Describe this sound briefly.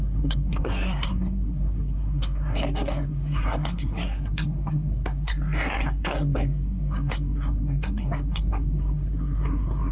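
Close-miked eating: chewing and crunching, with short crisp cracks of papad (pappadam) being broken and bitten scattered throughout. A steady low hum runs underneath.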